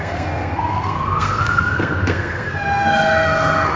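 A siren wail: one tone slowly rising for about two seconds, then falling back. About three seconds in, a chime of several steady tones rings over it, fitting a lift arriving.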